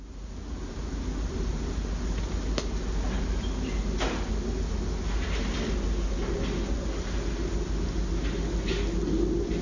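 Wind buffeting the microphone outdoors in a snowfall: a loud, unsteady low rumble, with a couple of faint clicks about two and a half and four seconds in.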